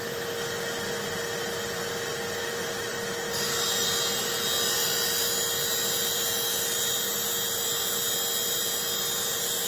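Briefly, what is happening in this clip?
Abrasive cut-off wheel of a clubmaker's shaft-cutting machine running and grinding through a steel golf club shaft: a steady grinding hiss over a steady motor hum.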